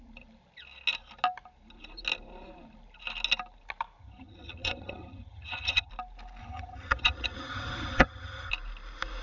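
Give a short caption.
Underwater sound heard through a GoPro's waterproof housing on the seabed.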